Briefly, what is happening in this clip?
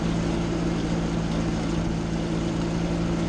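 Aerolite 103 ultralight's engine and pusher propeller running at a steady taxi power, an even, unchanging drone.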